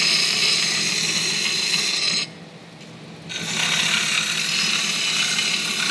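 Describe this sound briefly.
Glass pieces ground on a spinning electroplated diamond disc.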